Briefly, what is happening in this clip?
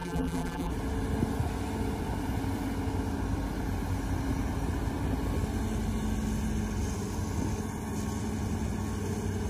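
Hitachi ZAXIS 210 excavator's diesel engine running steadily.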